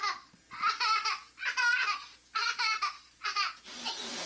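Toddler laughing and squealing in short high-pitched bursts, about one a second, while being tickled. Near the end comes a short breathy rush of noise.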